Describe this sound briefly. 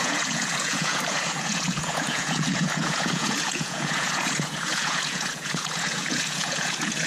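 Footsteps splashing through a shallow, rocky creek, with the creek water trickling and gurgling around them.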